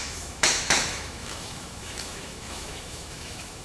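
Chalk on a chalkboard: three short, sharp strokes within the first second, then fainter scratches, over a low steady room hum.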